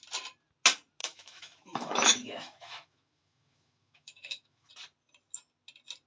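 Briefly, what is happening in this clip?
Irregular small metallic clicks, clinks and scrapes of a cutting disc, washer and nut being handled and threaded by hand onto a bench grinder's spindle.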